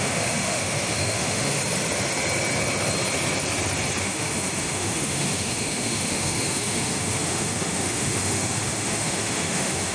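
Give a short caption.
Light turbine helicopter running on the ground with its main rotor turning, a steady loud rotor and engine noise with a high turbine whine.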